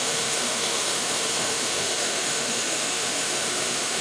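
Water running steadily from a bathtub spout into the tub, an even rushing hiss.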